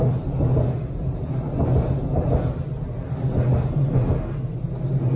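A train rumbling across the steel railway bridge overhead, heard from beneath it: a steady low rumble with uneven clatter on top.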